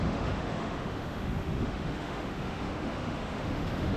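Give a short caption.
Ocean surf breaking and washing up a beach, with wind buffeting the microphone.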